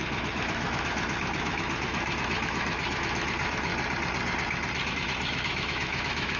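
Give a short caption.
Single-cylinder diesel engine of a two-wheel power tiller running steadily as the tiller is driven slowly along a road.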